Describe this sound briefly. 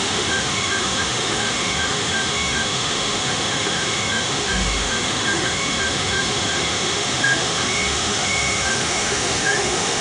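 Alfawise U30 3D printer printing: its stepper motors give runs of short, high whining tones as the print head and bed move, over a steady fan hiss.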